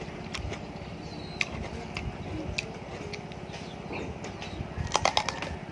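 Close mouth sounds of eating: scattered small clicks of chewing, then a quick run of sharp crunches about four and a half seconds in as teeth bite into a raw green eggplant.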